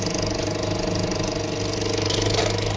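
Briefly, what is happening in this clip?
Steady mechanical running sound, a low hum with a fast rattle.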